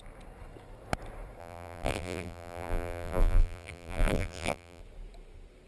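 Underwater handling noise picked up by a speargun-mounted camera: a few sharp knocks and clicks, with water rushing past in the middle as the diver moves, then quieter.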